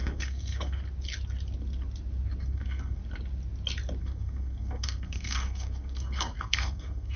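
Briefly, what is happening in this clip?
Close-miked chewing and biting of crispy fried fish, with many small irregular crunches and crackles, over a steady low hum.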